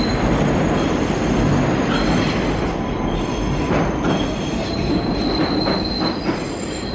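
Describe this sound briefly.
NYC Subway R142A train arriving on a curved track: steel wheels squeal against the rails in high thin tones and clack over rail joints as it rolls in and slows beside the platform.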